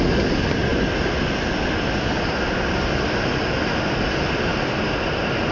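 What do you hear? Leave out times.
E7-series Shinkansen train running in alongside the platform and slowing toward a stop. Its steady running rumble swells as it passes close, under a faint electric whine that slowly falls in pitch as it decelerates.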